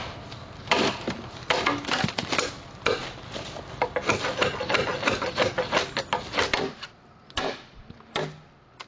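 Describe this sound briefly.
A machete chopping into a green bamboo culm.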